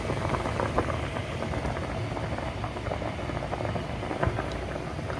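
A pot of ramen boiling on a portable gas burner: faint, steady bubbling with small pops.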